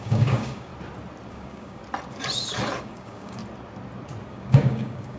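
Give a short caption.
Kitchenware being handled: a few separate knocks and thumps.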